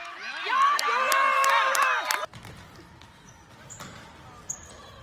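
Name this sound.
soccer ball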